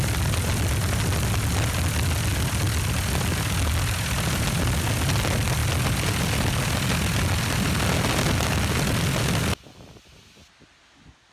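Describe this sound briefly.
Helicopter in flight heard from inside its doorless cabin: a loud, steady low rotor and engine drone with rushing air.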